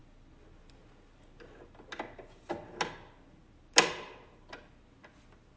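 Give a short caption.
Small clicks and short scrapes of hands threading the needle of a Singer sewing machine, irregular.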